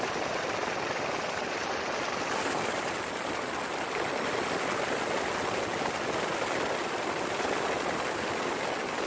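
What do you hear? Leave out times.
Helicopter rotor and engine noise heard from on board: a loud, steady rush with a thin high whine above it.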